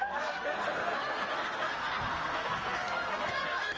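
Several people laughing together, their laughs overlapping, after an actress fluffs her line on set.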